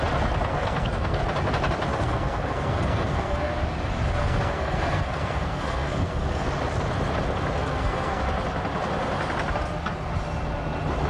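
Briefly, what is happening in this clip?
Caterpillar 963 crawler loader's diesel engine working hard while its steel tracks clank, with short squeaks now and then.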